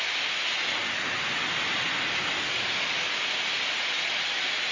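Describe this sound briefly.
Dyson Airwrap hair styler running with a curling barrel fitted, giving a steady rush of blown air from its fan.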